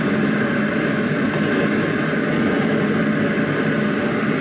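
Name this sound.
background hum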